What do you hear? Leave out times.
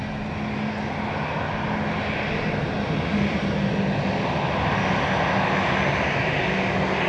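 Airplane engines running at the airport, slowly growing louder with a steady whine.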